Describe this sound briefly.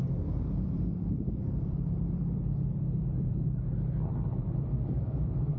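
A car's engine and exhaust droning steadily while it creeps along at low speed, heard from the car's roof.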